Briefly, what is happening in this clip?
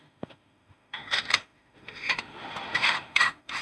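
Steel murukku press and metal vessels clinking and clattering as they are handled.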